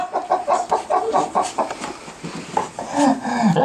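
Beagle puppy yipping and barking in rough play: a quick run of short, high calls, then louder, longer barks near the end.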